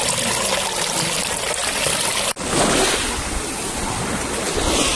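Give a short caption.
Water splashing and trickling, an even rushing hiss.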